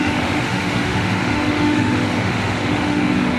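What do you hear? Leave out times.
Large diesel engines of a Tata Hitachi EX1900 mining excavator and a CAT haul truck running steadily as the excavator works, a constant low engine hum with voices heard now and then.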